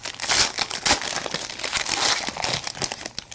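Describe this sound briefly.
Wrapper of a pack of hockey trading cards being torn open and crumpled by hand. A few handling clicks come first.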